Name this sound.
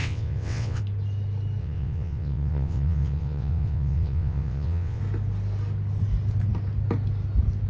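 plastic bricks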